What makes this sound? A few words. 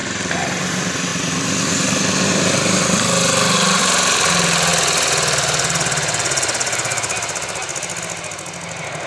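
motorcycle engine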